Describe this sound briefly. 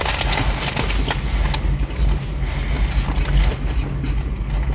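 A person chewing a mouthful of doner kebab in naan.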